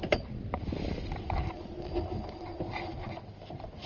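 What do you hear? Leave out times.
Scattered mechanical clicks and knocks with rustling from handling the mini trike's frame on the ground.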